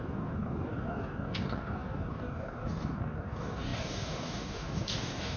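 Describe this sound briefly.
Light knocks and clicks from a metal-framed elevated dog cot being set down on carpet and a dog getting onto its fabric bed, over a steady low background hum.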